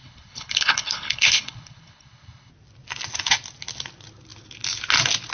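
Clear protective plastic film being peeled off a stainless steel wristwatch, rustling and crackling in three spells. The first spell is the longest and ends in a sharp snap, and there is a quiet gap of about a second and a half midway.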